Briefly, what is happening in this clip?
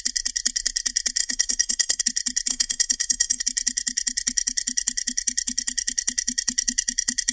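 Heuer-Leonidas Trackmaster 8042 and 8047 mechanical stopwatches running together: a rapid, even ticking from their escapements.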